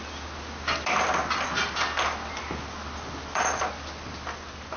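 Empty cartridge cases clinking and rattling as they are shaken from the Taurus Tracker .357 Magnum revolver's cylinder onto the bench: a sharp clink with a short rattle about a second in, more around two and three and a half seconds, and one near the end.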